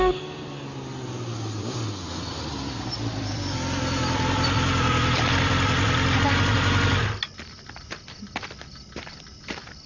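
A low, steady rumble that grows louder and then cuts off suddenly about seven seconds in. Quieter scattered clicks and scuffs follow.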